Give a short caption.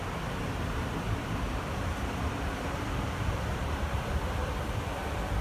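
Concarril NS-88 rubber-tyred metro train running between stations, heard from inside the car: a steady, loud rumble and rushing noise.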